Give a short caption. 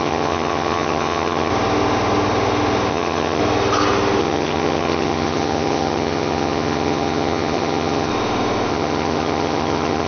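A steady mechanical whirring hum, with a few faint knocks.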